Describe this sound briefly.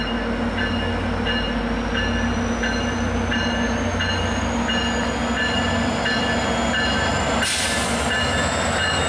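EMD F40PH-2 diesel locomotive pulling away and passing close by.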